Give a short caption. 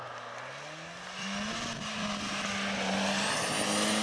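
Rally car at speed on a gravel stage, its engine held at steady high revs.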